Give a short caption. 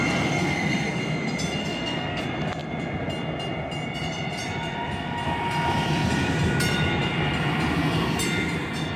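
DART light-rail train coming into the platform.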